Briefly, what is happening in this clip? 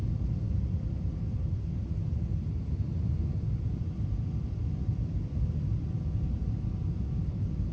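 Steady low rumble of a jet airliner's engines and rushing air, heard from inside the passenger cabin on final approach with the flaps extended, under a faint steady hum.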